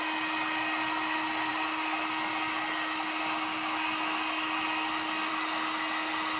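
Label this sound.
heat gun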